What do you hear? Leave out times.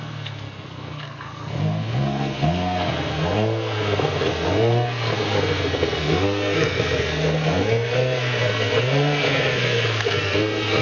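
Audi A4 1.8 turbo four-cylinder engine through a custom stainless-steel sport exhaust, idling.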